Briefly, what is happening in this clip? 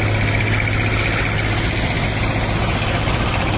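Heavy construction vehicle's diesel engine running steadily at a constant speed, an even low drone that does not change.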